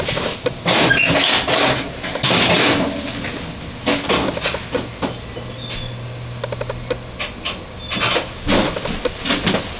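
Clicks and clunks of an IGT S+ slot machine's cabinet door being unlocked and swung open, then shut again near the end. A low steady hum sounds for a couple of seconds midway.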